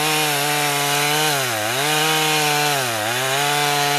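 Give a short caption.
1987 Husqvarna 50 Special two-stroke chainsaw cutting through a log at full throttle.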